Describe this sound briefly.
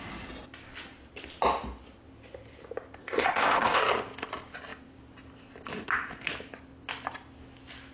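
Kitchen tap running and splashing into a stainless steel sink and a glass bowl as cherries are rinsed by hand, in loud surges.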